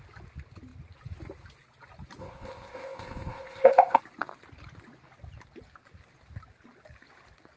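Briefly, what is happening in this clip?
Small waves lapping and splashing at the water's edge of a lake, with gusts of wind buffeting the microphone on and off.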